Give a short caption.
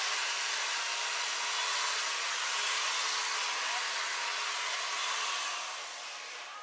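Chainsaw cutting into a large block of ice, running steadily at full speed with a high, hissing cut.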